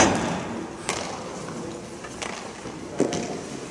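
Broomball play: brooms knocking on the ball, ice and boards, with one loud clattering knock at the start, then three sharp clacks spread through the rest.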